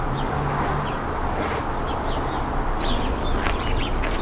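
Small birds chirping and tweeting in short high calls scattered throughout, over a steady low background rumble.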